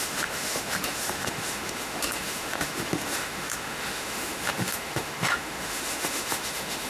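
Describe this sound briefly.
Hands kneading and pressing soft yellow toy dough on a plastic mat: faint rubbing and handling noise with scattered light taps and clicks.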